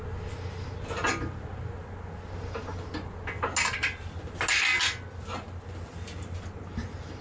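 Metal clinks and clanks from a red engine stand as a bare 5.3 L LS V8 block is rotated on it. A few sharp clicks come about half a second in, and the loudest cluster of clanks comes about four and a half seconds in.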